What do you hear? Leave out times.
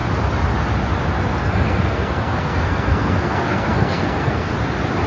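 Steady road traffic noise with a low rumble and no single vehicle standing out.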